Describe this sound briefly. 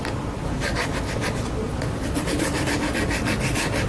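Scratch-off security coating on a verification sticker being scraped off in quick, repeated back-and-forth strokes, with brief pauses. A single click just after the scraping stops.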